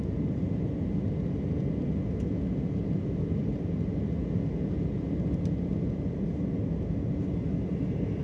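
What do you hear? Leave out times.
Jet airliner cabin noise: a steady, even rumble of engines and airflow heard from inside the cabin, with a faint thin high tone running under it.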